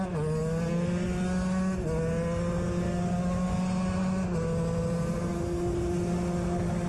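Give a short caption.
KTM EXC 125 two-stroke single with an HGS exhaust under hard riding.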